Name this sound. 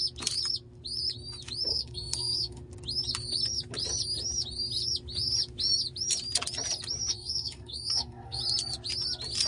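pigeon squab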